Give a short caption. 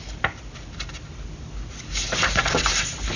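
Near quiet with a couple of faint clicks.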